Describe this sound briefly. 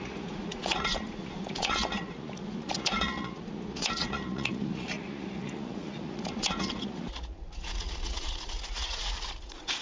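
Block of ice being cut and handled: repeated sharp knocks, clinks and scrapes.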